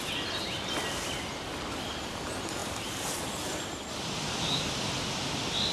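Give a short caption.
Outdoor natural ambience.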